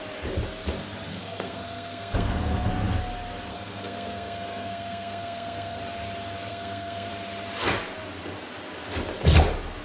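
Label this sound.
vacuum cleaner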